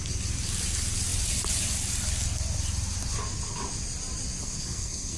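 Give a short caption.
Outdoor ambience by a pond: a steady low rumble of wind on the microphone under faint, continuous high-pitched insect chirring.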